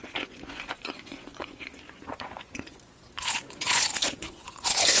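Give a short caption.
Close-miked chewing of a mouthful of shumai pork dumplings, a dense run of wet mouth clicks.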